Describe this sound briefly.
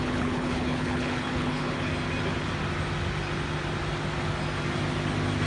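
Steady mechanical hum and fan whir from a CO2 laser cutting machine's running support equipment, such as its water chiller.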